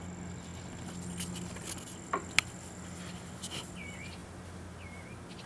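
Backyard ambience: a steady, high insect trill that stops about three and a half seconds in. Over it come scattered clicks, one sharp loud one about two seconds in, and a few short chirps near the end.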